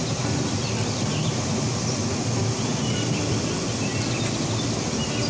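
Steady rushing noise of a waterfall, with a few faint bird chirps over it.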